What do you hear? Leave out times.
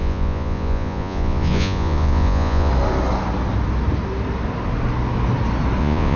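City street traffic: a steady rumble of cars and buses on the road.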